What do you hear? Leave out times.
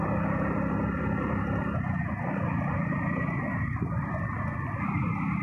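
Motorcycle engine running steadily while riding along a road, with wind and road noise.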